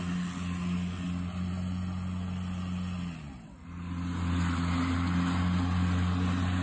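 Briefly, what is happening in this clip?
Hayter Harrier 48 60V battery lawnmower running, its electric motor and spinning blade making a steady low hum as it is pushed over the grass.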